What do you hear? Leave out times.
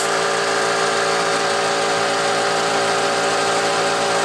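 Air compressor running steadily, a constant motor hum and hiss that does not let up.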